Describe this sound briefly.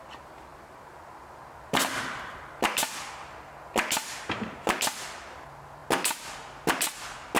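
DeWalt siding nail gun driving nails into a rough sawn board.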